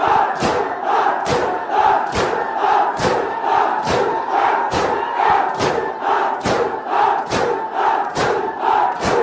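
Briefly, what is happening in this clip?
A crowd of mourners chanting a noha together.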